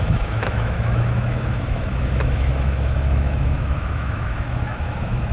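Outdoor ambience: a steady low rumble that swells for a few seconds about half a second in, with two faint clicks and a faint high steady hiss.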